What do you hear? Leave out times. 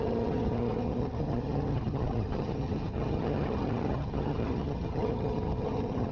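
1992 Honda CBR250RR's inline-four engine running steadily at high revs through a Musarri aftermarket exhaust while cruising.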